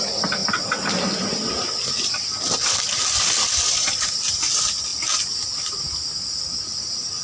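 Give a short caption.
Steady high-pitched chorus of insects.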